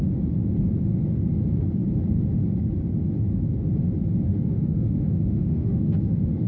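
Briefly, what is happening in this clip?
Cabin noise inside a Boeing 737-800 at takeoff and initial climb: a loud, steady, deep rumble from its CFM56-7B turbofan engines at takeoff thrust and air rushing past the fuselage.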